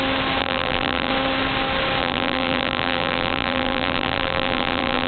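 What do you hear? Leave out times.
Steady electrical hiss and hum.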